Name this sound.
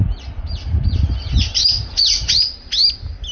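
bird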